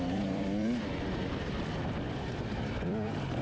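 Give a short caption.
Husqvarna off-road motorcycle engine revving hard and falling back again and again as the rider opens and closes the throttle and shifts along a dirt trail, heard from on the bike itself.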